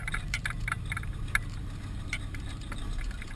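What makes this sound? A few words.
4x4 engine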